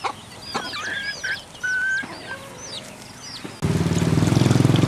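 Chickens calling, with a run of short high chirps. About three and a half seconds in, louder water starts pouring from a plastic jug into a clay bowl, splashing over a hand washing peeled potatoes.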